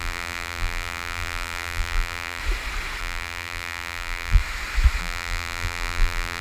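Shallow surf washing up over a sand beach, a steady hiss of foamy water, with a low rumble and a few dull thumps on the microphone in the second half.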